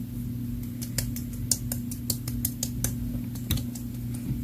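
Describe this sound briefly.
Fingertips patting liquid foundation onto the face.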